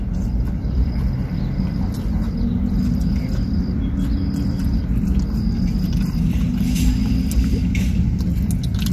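A person chewing a mouthful of barbecue bacon cheeseburger, with wet smacking and small crunches, over a low steady hum.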